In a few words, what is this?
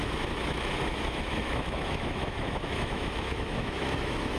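go-kart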